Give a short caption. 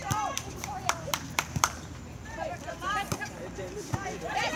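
Several voices calling and shouting over one another during a volleyball rally, with a number of sharp slaps of hands hitting the ball.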